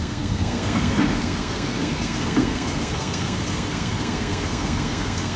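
BOPP tape coating and slitting-rewinding machine running with a steady noise, with two brief knocks about one and two seconds in.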